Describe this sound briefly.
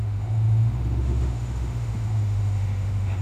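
Ferrari V8 supercar engines running in slow town traffic.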